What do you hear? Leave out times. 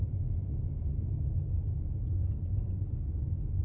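Delivery van driving: a steady low rumble of engine and road noise.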